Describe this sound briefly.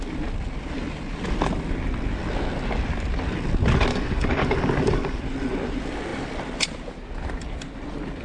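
Mountain bike descending a damp dirt trail at speed: a steady rush of tyre and wind noise on the camera microphone, with sharp knocks and rattles now and then as the bike goes over bumps, roots and rocks.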